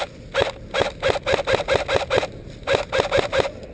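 AK-style airsoft electric rifle firing single shots on semi-auto in quick strings, about five shots a second with short breaks between strings, stopping shortly before the end.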